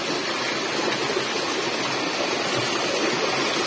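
A shallow, rocky stream rushing steadily over boulders.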